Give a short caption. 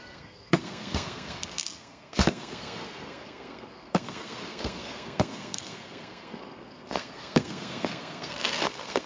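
Fireworks display.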